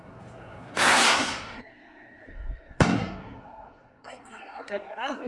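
Hand-launched firework stick rocket: a loud rushing whoosh about half a second in, then a single sharp bang about two seconds later as it bursts.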